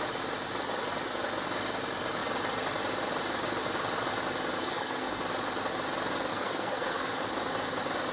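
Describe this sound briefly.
A water-well drilling rig's engine running steadily under load while water gushes and splashes out of the freshly drilled well's casing.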